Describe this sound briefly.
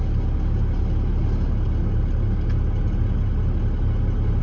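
Truck engine idling steadily with a low rumble, while a few faint clicks come from the work on the turn signal switch wiring.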